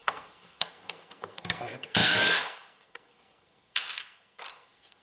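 A short whir of a small handheld power tool, about half a second long, a little after one and a half seconds in, amid light clicks of handling on the bench. Two shorter scraping sounds follow near the end.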